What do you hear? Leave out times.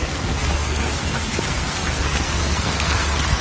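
Light rain pattering steadily, with a few faint ticks of single drops, as the rain is letting up.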